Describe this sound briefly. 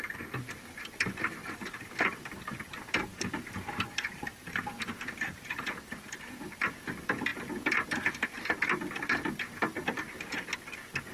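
Irregular clicking and ticking of crabs' shells and legs against the wire mesh of a crab trap and its bait cage, heard underwater through a waterproof camera housing.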